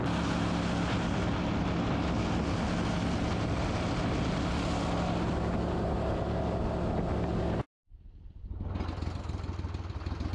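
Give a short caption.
Gatortail surface-drive mud motor running steadily with a deep engine drone.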